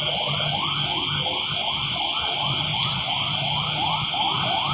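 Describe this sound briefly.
Night chorus of crickets and frogs: a steady high insect trilling.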